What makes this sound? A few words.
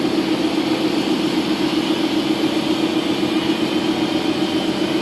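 RC truck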